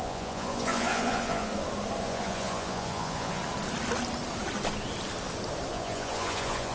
Mixed sounds to create a spooky waterside effect, evoking a scene of a haunted campsite by a river.
creepy, haunted, horror, lapping, scary, water, wilderness